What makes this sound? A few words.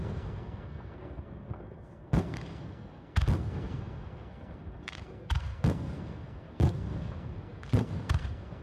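fireworks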